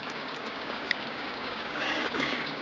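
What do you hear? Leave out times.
Rain falling, a steady hiss with faint scattered drop ticks that grows gradually louder.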